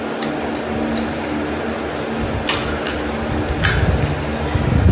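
Crisp fried pani puri shell cracked open with the fingers: two sharp crackles about a second apart, over a steady background hum.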